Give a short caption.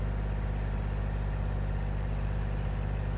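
Kubota L2501 compact tractor's three-cylinder diesel engine running steadily under load while driving its rear-mounted snowblower through deep snow. The sound fades gradually as the tractor moves away.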